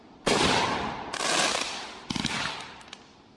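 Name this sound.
fireworks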